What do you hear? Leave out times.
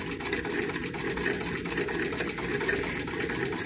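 Hand-cranked 1940s Singer 15-91 sewing machine, converted to a 15-88/89, stitching through cotton quilt squares with a quick, even mechanical clatter of needle and works.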